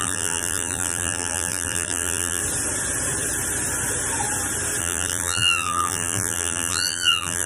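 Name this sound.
cat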